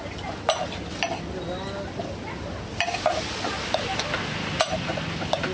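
Irregular light taps and clicks of rice-cracker dough being pressed by hand and the raw discs set down on an aluminium plate, over a steady background hiss, with voices faint in the background.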